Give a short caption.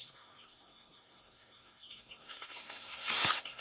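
Steady, high-pitched drone of insects, with a few scattered short clicks and knocks.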